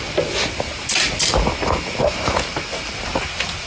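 Handling noise from a camera being carried about: a cluster of light knocks and clicks about a second in, over a faint steady hiss.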